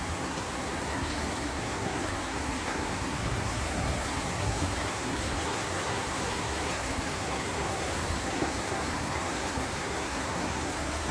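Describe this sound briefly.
Heavy rain falling on a wet, puddled street, a steady hiss of water.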